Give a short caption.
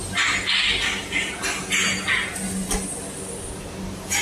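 Steady hum of a stator varnish-dipping line's machinery.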